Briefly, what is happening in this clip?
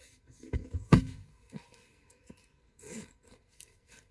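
Eating sounds: small clicks and taps of a utensil and chewing.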